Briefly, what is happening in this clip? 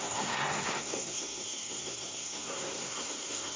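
Automotive hoist lowering under the weight of a van, its release valve letting out a loud, steady hiss.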